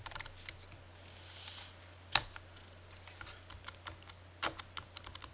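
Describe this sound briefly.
Computer keyboard typing: faint, scattered key clicks at an irregular pace.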